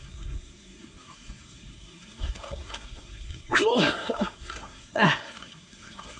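Water splashing and sloshing, with two loud exclamations from a voice, each falling in pitch, about three and a half and five seconds in.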